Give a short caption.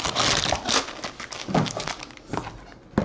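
Plastic shrink-wrap and foil card packs crinkling and tearing as trading-card boxes are unwrapped and the foil packs are pulled out and stacked. The rustling comes in irregular bursts with short lulls and an occasional knock.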